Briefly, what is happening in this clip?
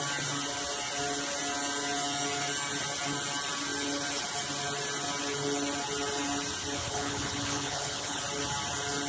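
Handheld 300 W pulsed fiber laser cleaner running with a steady, rapid buzzing hiss as it burns paint and rust off metal.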